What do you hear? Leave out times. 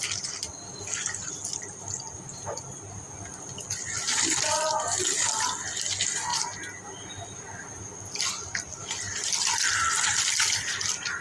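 Water sloshing and splashing in a steel bowl as a hand rubs and stirs soaked split green gram (moong dal), coming in irregular bursts. The grains are being washed to rub off their green outer skins.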